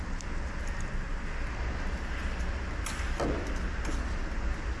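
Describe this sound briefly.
A steady low rumble, with a few short clicks and rustles as the thin wire leads of a crossover capacitor are twisted onto a tweeter's wires by hand.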